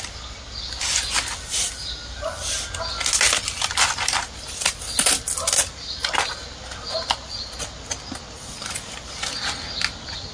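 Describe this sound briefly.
Lettuce leaves being snapped off a freshly harvested head and trimmed with a small knife: faint crisp tearing and rustling.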